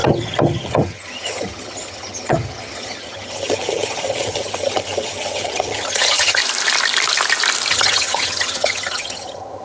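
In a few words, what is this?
chopping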